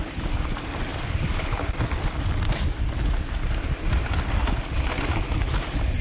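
Wind buffeting an action camera's microphone during a fast mountain bike descent on a dirt singletrack: a steady heavy rumble, with the tyres rolling over the ground and small clicks and rattles from the bike throughout.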